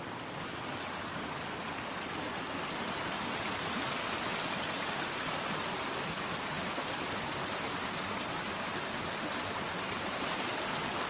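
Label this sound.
waterfall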